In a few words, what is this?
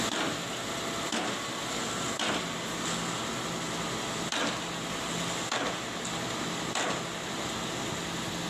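concrete mixer truck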